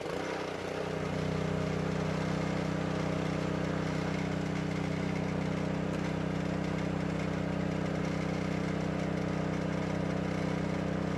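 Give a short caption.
Honda overhead-cam engine on a small homemade road roller pull-started cold without choke, catching almost at once and settling into a steady run.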